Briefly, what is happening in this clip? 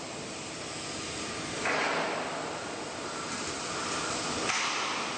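CNC line-bore machine with a right-angle milling head running: a steady mechanical whir under a hiss that swells abruptly several times.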